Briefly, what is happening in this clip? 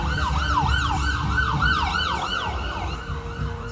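Emergency vehicle siren in yelp mode.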